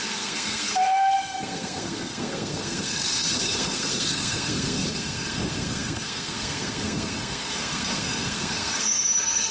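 BR Standard Class 9F 2-10-0 steam locomotive giving a short whistle blast about half a second in, then starting away with hissing steam and a steady low rumble of its working. There is a brief thin high squeal near the end.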